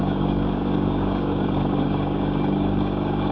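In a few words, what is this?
aircraft engine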